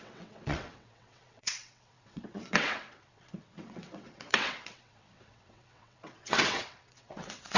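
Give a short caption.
A corrugated cardboard ration case being opened by hand: the plastic strapping pulled off and the flaps pried open.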